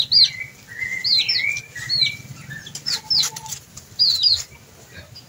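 Small birds chirping: short, high chirps that dip at the end, coming singly and in quick pairs throughout.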